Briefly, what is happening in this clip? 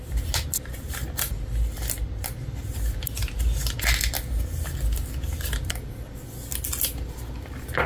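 Photocards and clear plastic card sleeves being handled: scattered light clicks, taps and crinkles of card and plastic, a few of them sharper, over a faint low hum.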